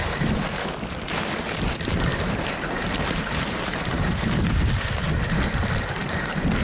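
Gusty wind buffeting the microphone over the hiss of steady rain, with a stronger gust about two-thirds of the way through.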